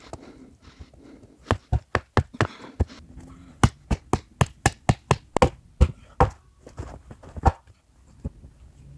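Hatchet chopping a small branch: about twenty sharp knocks of the blade biting into wood, two or three a second, starting about one and a half seconds in, with a brief pause, then a second faster run that thins out near the end.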